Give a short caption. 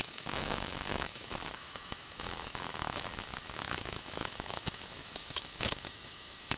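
Light clicks and scraping as the Gorton 9J milling machine's spindle is raised up into the mill head.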